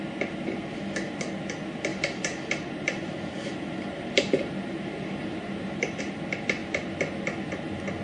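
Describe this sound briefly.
Detent clicks of a 16-position rotary encoder on a Mikroelektronika Rotary click board, turned by hand: faint clicks in irregular runs.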